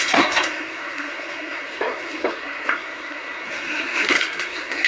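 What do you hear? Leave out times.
Scattered light clicks and knocks, about ten of them at uneven intervals.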